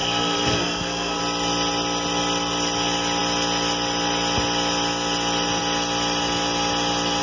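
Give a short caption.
Air compressor running steadily, driving a venturi vacuum generator with a constant hiss of air as it pulls a vacuum on the oven chamber.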